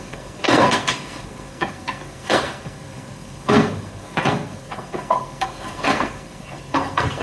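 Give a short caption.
Irregular clicks and knocks, with a few louder ones, as the control module of a Sharp front-loading washing machine is worked free of its fasteners one by one.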